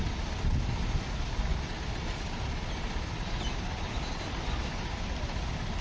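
Heavy diesel engine running steadily with a low, pulsing rumble, briefly louder about a second in.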